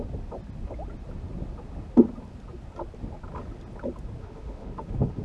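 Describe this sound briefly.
Small waves lapping and slapping against the hull of a drifting boat, with wind rumbling on the microphone.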